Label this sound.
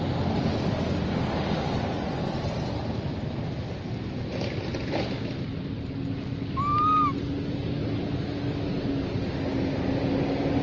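monkey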